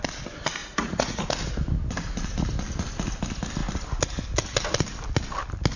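Paintball markers firing, a string of sharp pops at irregular intervals, over a low rumble from the camera wearer moving.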